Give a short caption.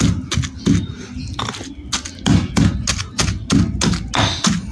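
Stone pestle pounding shallots, garlic and coriander into a spice paste in a stone mortar.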